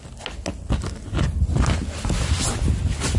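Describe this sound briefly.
Bungee cord hooks being unhooked from the tabs of a canvas tilt: scattered sharp clicks and rustling of the canvas, over a low rumble.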